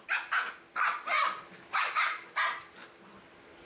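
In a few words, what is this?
puppy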